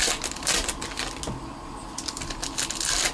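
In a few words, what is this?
card pack wrapper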